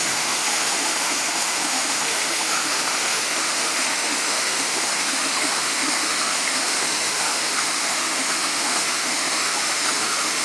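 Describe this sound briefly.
Shallow rocky woodland stream running over stones and small drops, a steady, even babble of water.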